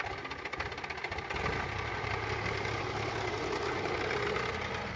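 HMT 4022 tractor's diesel engine idling with a fast, even clatter, then running louder and steadier from about one and a half seconds in.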